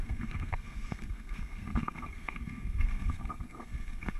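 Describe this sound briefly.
Mountain bike ridden fast down a dirt singletrack: a continuous rumble of knobby tyres on dirt, with frequent sharp clicks and knocks as the bike rattles over bumps and roots.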